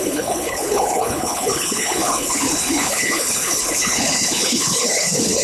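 Steady rushing, hissing noise of a running EPDM rubber extrusion and microwave vulcanization line, growing louder toward the end.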